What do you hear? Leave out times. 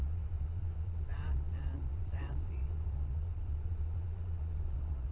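A vehicle engine idling steadily, a constant low rumble.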